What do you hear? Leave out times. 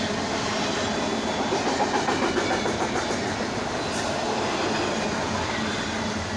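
Double-stack intermodal freight train's well cars rolling past, a steady rumble and clatter of steel wheels on rail, with a faint high squeal that comes and goes.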